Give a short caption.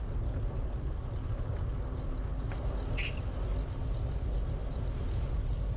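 A bicycle ridden along a paved trail: steady wind and road rumble on the microphone, with scattered short clicks and rattles throughout.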